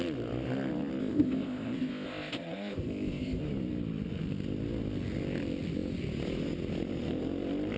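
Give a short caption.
Motocross bike engine at full race pace, its pitch repeatedly climbing and dropping as the rider accelerates, shifts and rolls off for corners. It is heard close up from a camera mounted on the bike, with rushing air around it.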